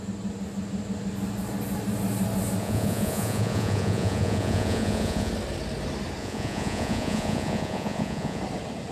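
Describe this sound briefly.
Diesel locomotive hauling a freight train passes close by.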